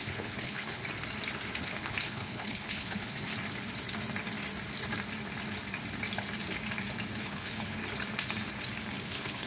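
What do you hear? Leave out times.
Whole bisugo (threadfin bream) frying in hot oil in a pan: a steady crackling sizzle.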